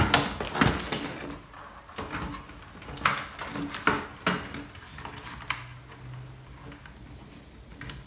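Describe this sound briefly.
Plastic wiring connectors and the wire loom of a Bosch dishwasher being handled and plugged back in: scattered plastic clicks and rubbing.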